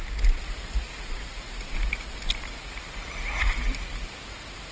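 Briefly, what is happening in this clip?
Low, uneven rumble of wind and handling on the camera microphone.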